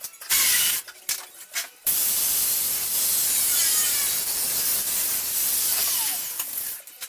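Cordless drill run in short bursts on the steel fender brace, then a cutting wheel running steadily for about five seconds as it cuts through the sheet-metal skin of a rusted pickup fender. It stops suddenly.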